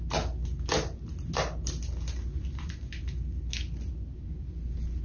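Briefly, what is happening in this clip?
Glossy slime being squeezed and kneaded by hand, giving runs of sharp wet clicks and pops as air pockets burst, with short pauses between the runs. A steady low hum sits underneath.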